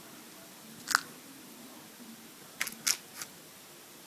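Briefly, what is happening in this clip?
A cat biting and clawing at a toy mouse on upholstery: a handful of short, faint scratchy rustles.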